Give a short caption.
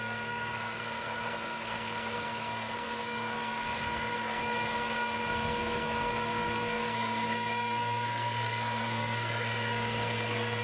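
Engine of a Miller Nitro self-propelled high-clearance machine running steadily with an even hum.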